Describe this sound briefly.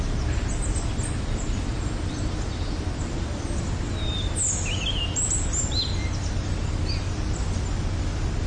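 Small birds chirping in the trees, many short high calls scattered throughout.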